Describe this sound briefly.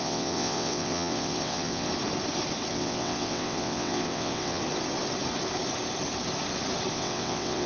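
Boeing 757-200's turbofan engines running steadily at idle: a continuous jet roar with a high whine and a lower hum running through it.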